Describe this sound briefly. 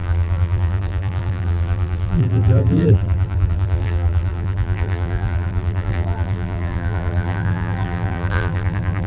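A small engine runs steadily throughout, low and continuous.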